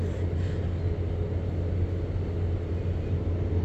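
Steady low drone of a docked cruise ship's machinery running, an even rumble that holds unchanged.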